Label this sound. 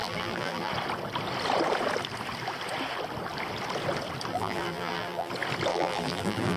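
kayak paddle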